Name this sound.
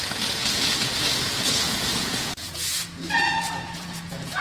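horn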